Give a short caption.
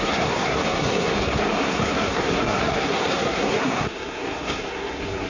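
Curry simmering in a pan on a gas burner: a steady bubbling and burner noise.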